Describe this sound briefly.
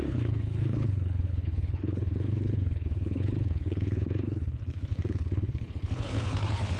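Kymco Maxxer quad's single-cylinder engine running as it is ridden over a rough trail, the throttle opening and easing off again and again.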